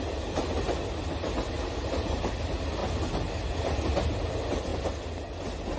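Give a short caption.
Electric model trains running on plastic track.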